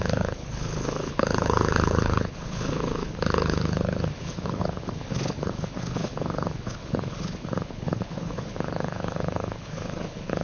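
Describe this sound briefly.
Cat purring quietly and steadily, swelling and easing with each breath in and out.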